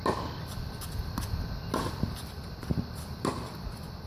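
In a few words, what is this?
tennis ball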